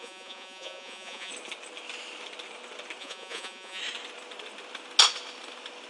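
Footsteps and small wheels clicking and rattling over brick paving, over a faint steady hum, with one sharp knock a little past four and a half seconds in.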